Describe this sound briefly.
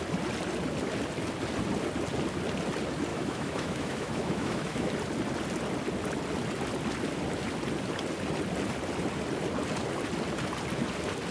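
Steady rushing noise like surf or wind, even and unbroken with no swell or pauses: the masking track of a subliminal recording, with the affirmations layered under it.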